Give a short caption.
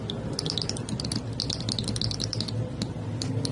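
Metal spoon working thick paint in a small glass cup: soft squishing and scraping, with scattered light clicks of the spoon against the glass, over a low steady hum.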